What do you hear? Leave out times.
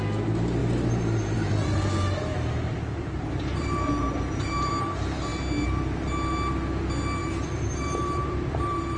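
New Holland backhoe loader's diesel engine running under work, with its reversing alarm beeping steadily in several stretches.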